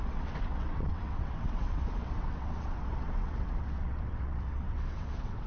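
Wind buffeting the microphone, a continuous low rumble, with a short knock about half a second in.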